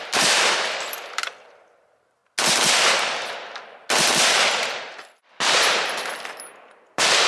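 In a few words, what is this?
rifle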